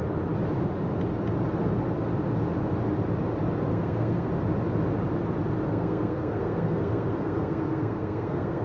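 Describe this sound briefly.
Steady road and engine noise of a car driving at speed, heard from inside the cabin, unchanging throughout.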